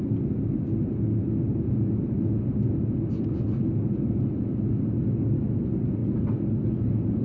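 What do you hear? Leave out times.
Steady drone heard inside the cabin of an Airbus A330-200 in descent: airflow over the fuselage and its GE CF6-80E1A3 turbofans.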